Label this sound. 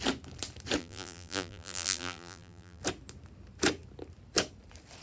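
slime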